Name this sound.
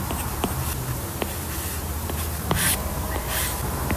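pen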